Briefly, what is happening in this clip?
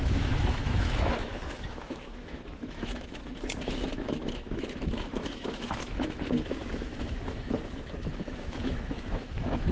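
Mountain bike descending a stony singletrack: wind rushing over the action camera's microphone, with tyres on loose stones and the bike rattling in many small knocks.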